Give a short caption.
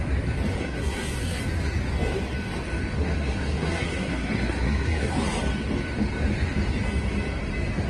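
Loaded BNSF coal train's open-top coal cars rolling past at speed: a steady, dense rumble of steel wheels on rail, with a faint high steady squeal from the wheels.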